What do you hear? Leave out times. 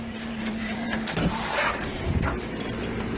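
A sliding patio door being handled and slid open: clicks, rattles and a metallic jangle.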